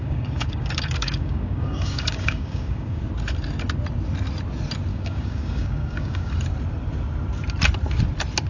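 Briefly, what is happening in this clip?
Steel gearbox parts clicking and clinking against each other as the gear stack and shift forks are fitted together by hand. The clicks are irregular.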